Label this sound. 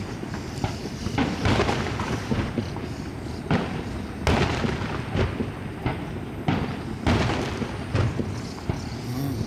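fireworks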